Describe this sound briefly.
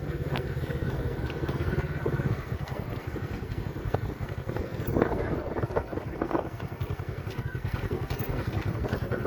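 Engine of a Polaris RZR four-seat side-by-side running at low speed as it crawls over rocks, a steady low pulsing drone.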